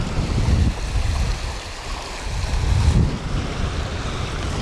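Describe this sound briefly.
Wind buffeting the microphone in uneven gusts, over the steady rush of river water running over a riffle.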